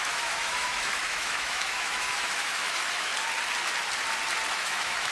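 A large concert audience applauding steadily in a long, unbroken ovation.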